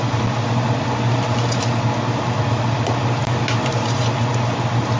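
A steady low hum with a couple of faint light taps about three seconds in.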